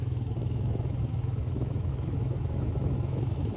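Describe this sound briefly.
Quad (ATV) engine running steadily under way, a continuous low drone with a rattly edge.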